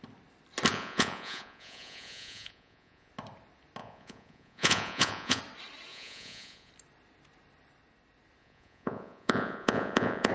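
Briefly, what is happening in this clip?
Cordless drill spinning a 1 1/8 inch Forstner bit, boring countersink holes for a bronze gudgeon through a plywood guide into varnished walnut.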